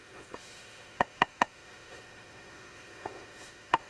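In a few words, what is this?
wooden ladle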